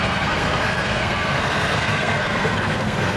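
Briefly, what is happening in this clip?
Freight train's intermodal well cars rolling past close by: a steady rolling rumble and rattle of steel wheels on the rails, even throughout.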